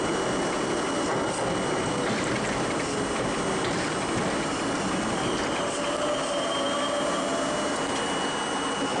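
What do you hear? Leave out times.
Budd-built R32 subway car running on the BMT Nassau Street line, heard from inside the car: a steady, loud rumble of wheels on rail with faint thin tones riding over it.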